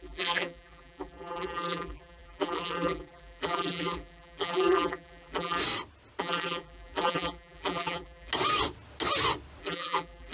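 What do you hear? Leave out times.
Hand file stroking along the edge of a mini lathe's cast-iron tailstock casting, rounding off its sharp edges.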